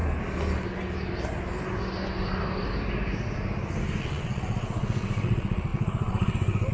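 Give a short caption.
A motor vehicle engine running close by on a city street: a steady low hum with a fast, even pulse over traffic noise.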